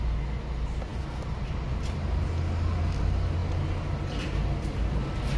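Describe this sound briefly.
Steady low rumble of road traffic and vehicle engines, with a few short knocks or clicks along the way.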